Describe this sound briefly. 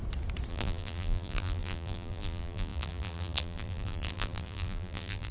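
Wood campfire crackling, with frequent sharp pops over a steady low rumble of the flames.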